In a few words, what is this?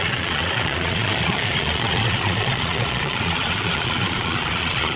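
backhoe loader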